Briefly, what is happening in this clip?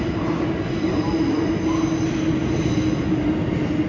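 Tokyo Metro Ginza Line subway train pulling into the underground station and slowing: a steady rumble of wheels on rail with a motor whine that falls slowly in pitch as it brakes.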